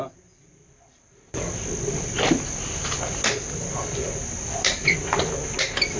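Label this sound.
pruning shears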